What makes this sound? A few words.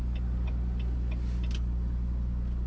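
truck engine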